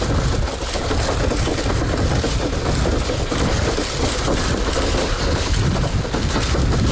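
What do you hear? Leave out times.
Rental city bicycle rattling over a bumpy dirt track, its wire front basket and frame clattering continuously over a low rumble. The rider calls the ride noisy.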